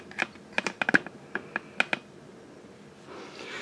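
Light, irregular clicks and taps from hands handling, a quick run of about a dozen over the first two seconds, then quiet with a faint hiss near the end.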